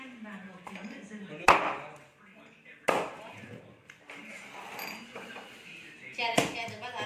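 Large cleaver chopping through a whole roast suckling pig onto a thick round wooden chopping board: three sharp chops, two about one and a half and two and a half seconds in and one near the end.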